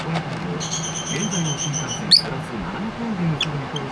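Pet lovebirds calling: a rapid, pulsed high chatter lasting over a second, then one loud sharp chirp about halfway through and a shorter chirp near the end. A low voice talks in the background.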